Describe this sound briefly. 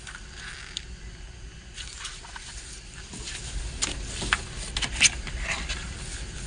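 Paper rustling and light taps as a CD's printed insert and lyric booklet are handled and their pages turned, with scattered short rustles and clicks over a steady low background rumble.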